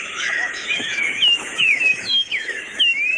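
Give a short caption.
Rainforest birds calling: a busy, overlapping run of short whistled chirps and sliding notes, some rising and some falling, over a faint steady forest hiss.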